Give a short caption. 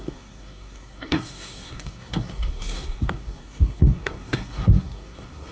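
Computer keyboard keystrokes.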